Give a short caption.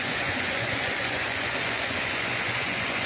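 Shallow mountain stream flowing over rock slabs: a steady, even rush of water whose tone shifts slowly.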